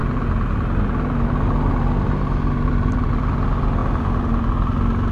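BMW R1200GS boxer-twin motorcycle engine running at low speed in slow town traffic, a low, steady hum.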